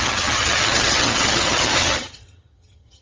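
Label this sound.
power hammer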